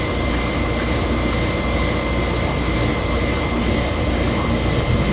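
Steady hum and hiss of aquarium equipment, an air pump driving the tank's airline, with a faint steady high whine.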